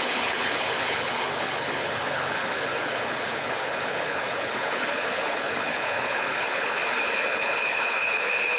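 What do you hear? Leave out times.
PKP Intercity ED160 Stadler Flirt electric multiple unit running past along the platform, with a steady rush of wheels on rail.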